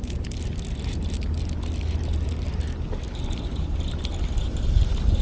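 Wind buffeting the action camera's microphone as a steady low rumble, with scattered light clicks and ticks over it.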